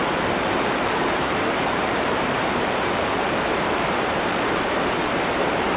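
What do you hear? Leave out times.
Steady, loud rush of water with no breaks or changes, typical of floodwater running.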